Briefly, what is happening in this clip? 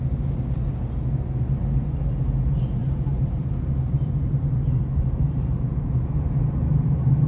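Car driving along a city street.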